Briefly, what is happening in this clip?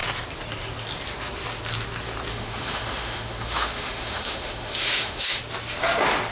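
Handling noise of plastic tool-holster belt clips being fitted and a cordless tool being holstered at the belt: a few short, sharp plastic clicks and knocks.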